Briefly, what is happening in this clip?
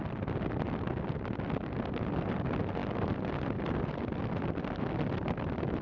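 Rushing airflow buffeting the microphone of a camera mounted on a tandem hang glider in flight: loud, steady wind noise.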